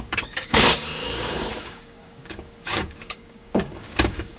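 Cordless DeWalt driver with a 13 mm socket running in short bursts, backing out bolts: about a second of motor whine starting just under a second in and another burst near the end, with sharp clicks and knocks of tool and metal in between.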